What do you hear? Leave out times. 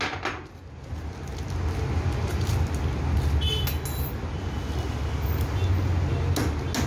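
Hammer blows on the steel bearing cup of a truck driveshaft universal joint, driving it into the yoke.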